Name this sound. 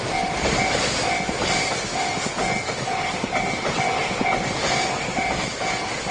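freight train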